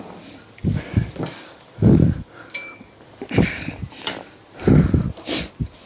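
A man's strained grunts and heavy breaths, in about six short bursts, as he exerts himself lifting heavy matting.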